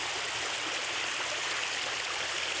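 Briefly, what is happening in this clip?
Fast-flowing floodwater rushing in a steady, even wash.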